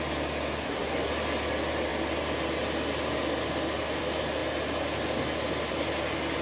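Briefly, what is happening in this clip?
Band sawmill running steadily while a large timber is fed past the blade: a constant machine hum with a rushing saw noise.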